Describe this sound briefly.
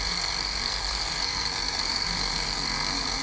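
Bosch EasyPump cordless mini compressor running steadily while inflating a car tyre, a steady high-pitched whine over motor noise.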